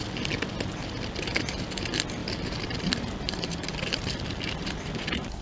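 Scissors snipping off the ends of construction-paper strips: a scattered run of small, crisp cuts.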